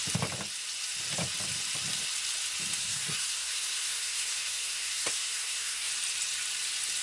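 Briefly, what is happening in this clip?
Chicken pieces sizzling steadily in a frying pan over a gas burner.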